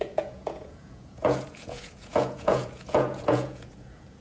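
Knocks and clinks on a cut-glass bowl while soaked dried prawns are mixed with salt in it. A few light clicks come first, then five louder, sharp knocks about half a second apart from around one and a half seconds in.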